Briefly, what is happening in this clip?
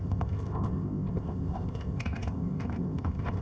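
Irregular metallic clicks and clinks of a hand wrench working the clutch pressure-plate bolts as they are snugged down.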